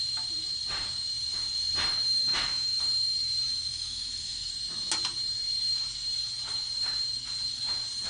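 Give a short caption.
A steady, high-pitched insect trill.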